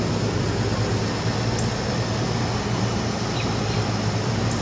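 Back-yard outdoor ambience: a steady high insect drone with a few short bird chirps, over a low steady hum.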